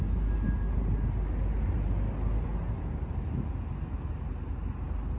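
Steady noise of road traffic passing along a town-centre street.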